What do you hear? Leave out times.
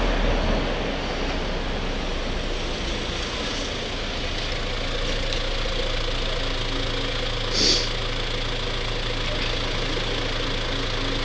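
A motor vehicle's engine idling close by, a steady low hum.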